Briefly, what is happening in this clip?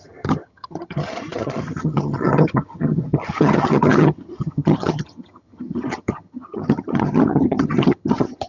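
Handling noise: a run of irregular scrapes and rustles as the plastic display cube of a mini football helmet and other items are moved about the table.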